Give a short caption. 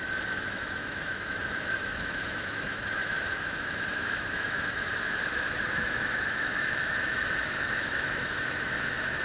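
Motorcycle riding noise heard muffled through an action camera's sealed waterproof case.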